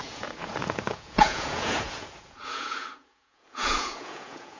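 Restless breathing of a person lying awake unable to sleep: three heavy breaths or sighs. Before them come light rustling and a sharp click about a second in.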